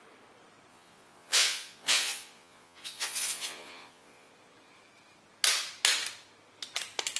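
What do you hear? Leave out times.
Click-type torque wrench on cylinder head bolts.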